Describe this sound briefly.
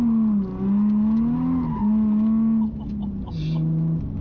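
Nissan 350Z's 3.5-litre V6 running hard through its reworked exhaust, revving up and easing off over and over, with short drops in pitch between pulls.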